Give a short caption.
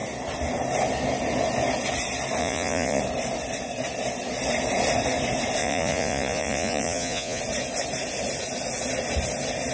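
Compressed air from a blow gun blasting into a burning raku reduction can.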